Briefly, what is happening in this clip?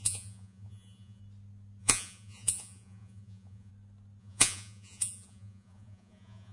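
Spring-loaded desoldering pump firing again and again.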